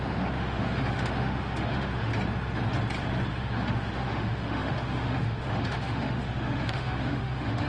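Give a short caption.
Diesel engine of a Deutz Agroplus 70 tractor running steadily, driving a New Holland Hayliner 274 small square baler. The baler's clatter and sharp knocks ride over the engine.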